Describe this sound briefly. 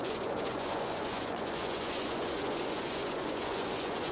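Natural gas burning as it escapes from a ruptured high-pressure pipeline: a loud, steady rushing noise with no breaks or pitch.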